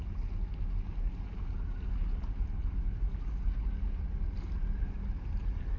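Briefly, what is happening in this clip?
Wind blowing on the microphone as a steady low rumble, with sea water washing against concrete breakwater blocks.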